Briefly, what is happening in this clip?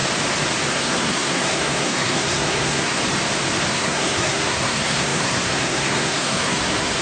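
Small waterfall in full rainy-season flow, water pouring over rocks into a pool: a steady rushing hiss that does not change.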